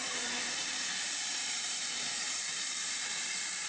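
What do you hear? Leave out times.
Steam locomotive's safety valves blowing off.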